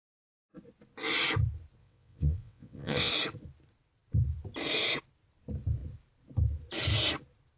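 Barn owlets giving rasping, hissing screeches, the nestlings' begging call, four times at roughly two-second intervals starting about a second in. Short low thumps fall between the calls.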